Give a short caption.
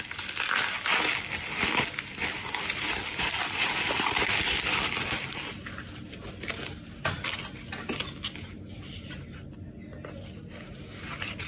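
Cardboard box and bubble wrap crinkling and rustling as a package of cards is unpacked by hand.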